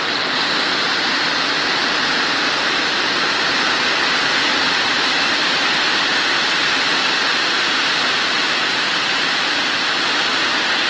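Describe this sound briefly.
Heavy downpour: dense, steady rain falling on trees and a roof, an even hiss with no let-up.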